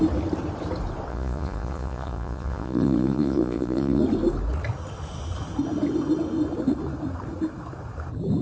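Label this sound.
underwater bubbles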